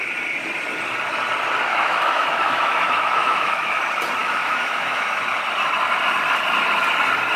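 Märklin HO model trains running on the layout: a steady whir of the wheels and motors on the metal rails, slightly louder about one and a half seconds in.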